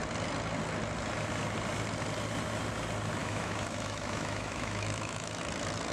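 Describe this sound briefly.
Ford farm tractor's diesel engine running steadily under load, pulling a weight-transfer sled at a tractor pull.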